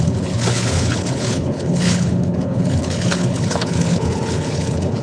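Metallic foil gift wrapping crinkling and rustling in irregular bursts as it is torn open by hand, with a few sharp crackles, over a steady low car-cabin rumble.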